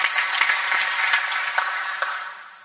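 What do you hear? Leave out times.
Audience applauding: many hands clapping in a small hall.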